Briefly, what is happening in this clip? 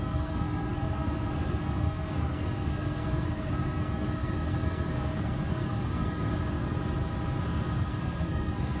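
Helicopter engine and rotor noise heard inside the cabin in flight: a loud, steady low rumble with several constant whining tones over it.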